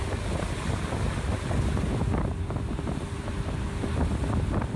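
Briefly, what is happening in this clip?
Wind buffeting the microphone over the rush of a tow boat's wake and the boat running at speed: a loud, steady noise heavy in the low end.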